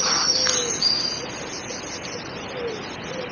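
A pigeon cooing in a repeated low phrase, with a small songbird chirping a few high notes about half a second to a second in.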